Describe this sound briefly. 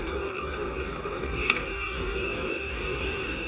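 Steady wind and road noise on a bicycle-mounted camera while riding a road bike, with a few sharp knocks from bumps in the road.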